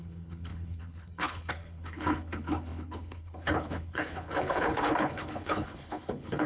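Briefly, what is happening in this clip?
Footsteps and a string of light clicks and knocks as the controls and parts on the engine of a compact gas log splitter are handled before it is started.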